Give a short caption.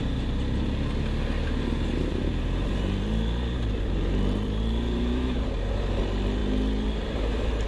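BMW R 1250 GS Adventure's boxer-twin engine running on the road, its pitch rising and falling several times with the throttle.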